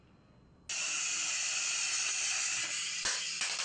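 A steady, loud hiss that starts abruptly about a second in and runs for about two seconds, followed near the end by three or four sharp cracks.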